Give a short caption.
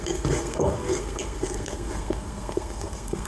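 Close-miked chewing of cake: irregular wet mouth clicks and smacks.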